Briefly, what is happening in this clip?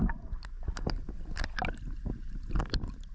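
Water sloshing and gurgling around a submerged camera housing.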